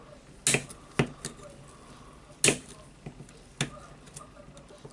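Steel pliers clicking against a spring ring on a demolition hammer's tool holder while it is being pried off: a handful of sharp, separate metal clicks, the loudest about a second in and again near the three-second mark.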